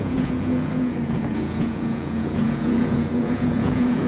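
A 1300 hp cigarette boat's engines running steadily at speed, a deep, even engine note with a rushing noise of wind and water over it.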